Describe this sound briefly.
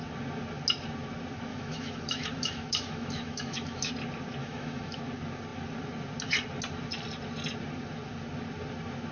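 Irregular light clinks and taps of tableware, dishes, glass and utensils being handled, over a steady low hum.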